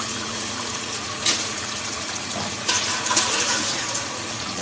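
Fish curry gravy bubbling at a boil in a pot: a steady low hiss with a few soft pops.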